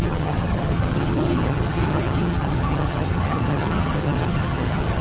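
Cicadas singing in the trees, a steady high-pitched rasping drone with an even fast pulse, over faint voices of people.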